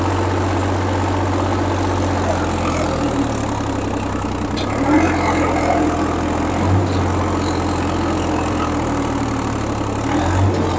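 Swaraj 855 FE tractor's three-cylinder diesel engine running steadily under load while pulling a 13-tine cultivator through soil. The engine drones evenly, swelling slightly about four and a half seconds in and again near the end.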